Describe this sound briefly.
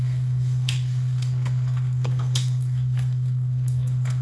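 Soapy hands rubbing shampoo lather into a small dog's wet coat, with scattered wet squishing sounds over a steady low hum.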